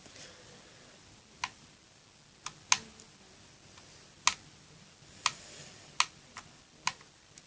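About ten short, sharp clicks at uneven intervals, each standing out alone against near silence: buttons on a TV remote being pressed to skip through a streaming episode.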